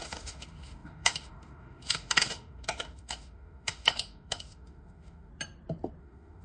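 Metal fork scraping and tapping against glass bowls as chopped celery and onion are scooped out, making a dozen or so irregular sharp clinks.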